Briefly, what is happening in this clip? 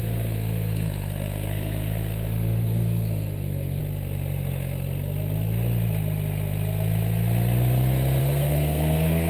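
Suzuki GSX-R600's inline-four engine running under way, its note rising and falling with throttle and speed.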